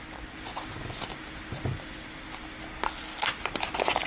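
Mostly near silence, with faint crinkling and one short sharp crackle about three and a half seconds in as a small trailer-hook package is pried open by hand.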